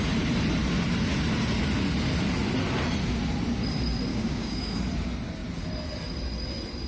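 An R68 subway train braking into a station: the wheels rumble on the rails and fade as it slows. From about three and a half seconds in there is a thin, high, steady squeal, and a faint whine falls in pitch as it comes toward a stop.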